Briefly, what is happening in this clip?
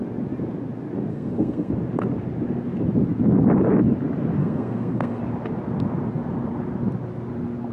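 Wind buffeting the microphone, with distant players' voices calling across a cricket field and a few sharp knocks.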